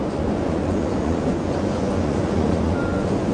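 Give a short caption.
ThyssenKrupp high-speed traction elevator travelling up.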